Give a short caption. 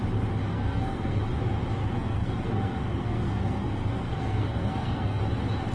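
GoldStar passenger elevator car travelling downward, heard from inside the car.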